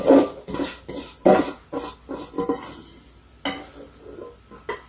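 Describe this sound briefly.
Freshly seasoned napa cabbage kimchi (geotjeori) being pressed and packed into a glass container by a plastic-gloved hand.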